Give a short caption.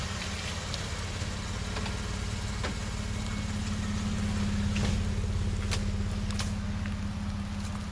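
Chevrolet pickup truck driving slowly past on a dirt trail, its engine running with a low steady rumble.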